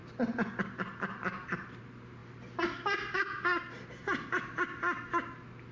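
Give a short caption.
T.J. Wisemen Remote Controlled Fart Machine No. 2 playing recorded fart sounds through its speaker. There are about ten separate farts with short gaps between them; some are long and sputtering with a wavering pitch, others short.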